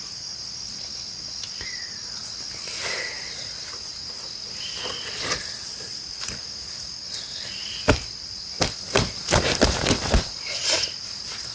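Insects buzzing steadily at a high pitch, with a quick run of about seven sharp chopping knocks on wood about two-thirds of the way through.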